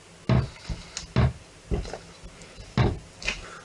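Sharp wooden knocks as a soap log is handled on a wooden multi-bar wire soap cutter: four loud knocks, irregularly spaced, with lighter taps between.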